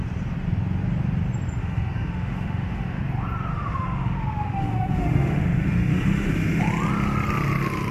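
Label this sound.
siren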